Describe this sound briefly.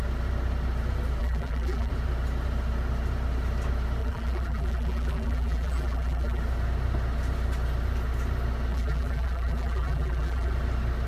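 DAF DB250 double-decker bus engine running steadily with a constant low hum.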